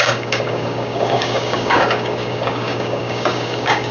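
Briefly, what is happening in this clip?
Light clicks and taps of a small screwdriver and screws on the plastic underside of a laptop as its screws are being taken out.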